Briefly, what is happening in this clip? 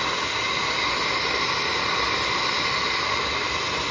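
Pressurized gasoline burner of a 1951 Coleman M1950 stove running with a steady hiss under a pot of water.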